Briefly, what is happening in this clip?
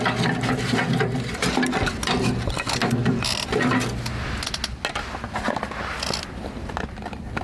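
Firewood and kindling clattering and knocking against a wood stove's metal firebox as it is loaded and the fire lit: a steady run of sharp clicks and knocks.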